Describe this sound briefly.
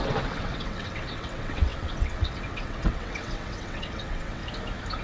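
Water draining out of a Kuppet twin-tub portable washing machine onto a wet-bath shower floor.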